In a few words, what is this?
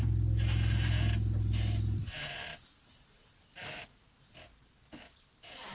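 water pump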